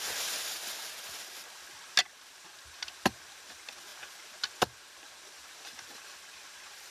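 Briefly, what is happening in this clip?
Small folding shovel chopping and scraping into wet clay soil.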